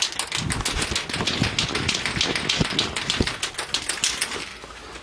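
A spray paint can shaken hard, its mixing ball rattling in quick irregular clicks with a few dull knocks. The rattling stops about four and a half seconds in.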